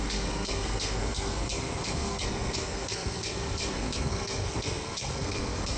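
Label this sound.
sprinkler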